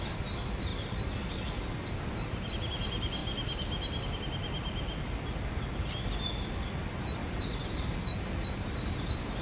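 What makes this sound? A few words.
bird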